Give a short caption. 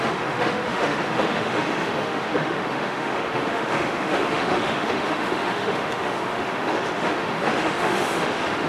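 Freight train of empty coal hopper cars rolling past, with diesel locomotives running with a steady hum over the wheel noise.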